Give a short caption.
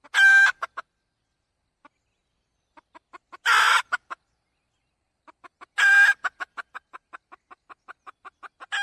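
Red junglefowl hen calling.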